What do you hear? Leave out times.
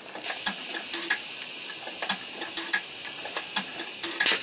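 Hornby OO-gauge live steam locomotive standing on the track: irregular sharp clicks and ticks over a steady faint hiss.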